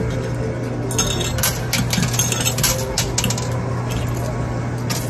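Quarters dropping and clinking against one another on a coin pusher's playfield, with a quick flurry of clinks from about a half to three and a half seconds in and a few more near the end, over a steady low hum.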